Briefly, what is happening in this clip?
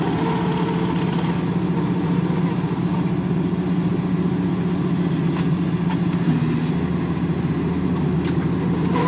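The engine of a horizontal directional drilling rig runs loudly and steadily while it drives the drill rod into the ground.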